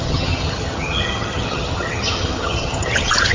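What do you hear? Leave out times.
Birds calling over a low outdoor background.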